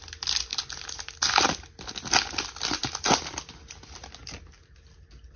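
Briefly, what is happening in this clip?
Foil wrapper of a Topps baseball card pack crinkling as it is torn open and the cards pulled out.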